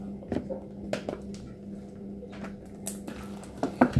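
Homemade glue slime being stretched and kneaded by hand, with soft scattered squelches and sticky clicks, the sharpest about three and four seconds in, over a low steady hum.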